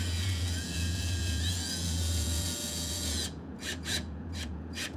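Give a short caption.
Cordless drill-driver with a Phillips bit running, driving self-tapping screws through the tonneau cover into its spring reel. The motor whines in three long runs, its pitch rising and falling, with a few short blips between runs.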